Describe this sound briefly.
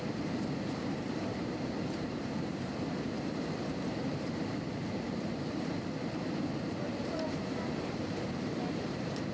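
Steady cabin noise inside an Airbus A320-233 on approach: its IAE V2500 engines and the airflow make an even roar, strongest in the low range.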